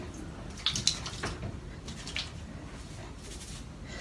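Hands scrunching damp, curl-cream-coated curly hair: a few faint, short squishes and rustles, about a second in, again just after two seconds, and near the end.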